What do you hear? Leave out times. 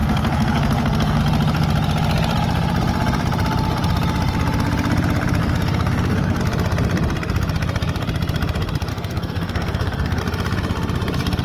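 Two-wheel walking tractor's engine running with a fast, even chugging.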